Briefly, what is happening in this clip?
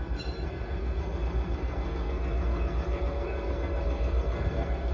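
Diesel-electric locomotive rumbling steadily as it rolls slowly past.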